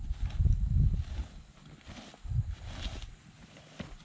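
A rake scratching and scraping through grass and turf, roughing up the ground to bare the dirt for a mock deer scrape. There is a heavy low rumble in the first second, then several shorter scratchy strokes.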